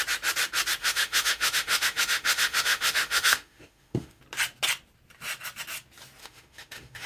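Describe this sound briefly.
Sandpaper rubbed by hand over an old hatchet's steel head in quick back-and-forth strokes.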